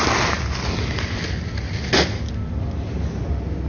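Plastic packets of expanded clay pebbles rustling as they are picked up and handled: a burst of rustling at the start and one short sharp rustle about two seconds in.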